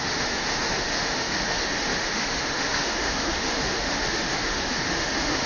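Automatic bag paging and labeling machine running, a steady mechanical noise from its conveyor and bag feeder as pouches pass under the label applicator.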